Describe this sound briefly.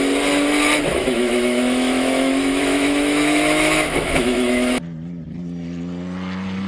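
Calsonic Nissan Skyline GT-R (R32) race car's twin-turbo straight-six under hard acceleration.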